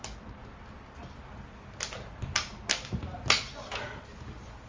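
Sharp, irregularly spaced cracks close to the microphone, from a spectator's hands and a clear plastic cup being moved about, the loudest about three and a half seconds in.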